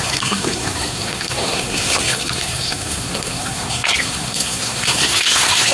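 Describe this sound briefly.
Water trickling and sloshing as a fine-mesh lift net is raised and handled in shallow creek water, with scattered small splashes at irregular intervals.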